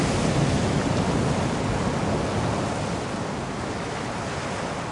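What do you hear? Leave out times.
Sea waves washing and breaking, a steady rushing that swells and eases in slow surges, with wind on the microphone.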